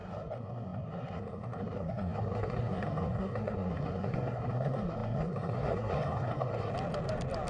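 Saturn V rocket liftoff: a deep, steady engine roar that builds in loudness over the first couple of seconds and then holds, with sharp crackling pops near the end.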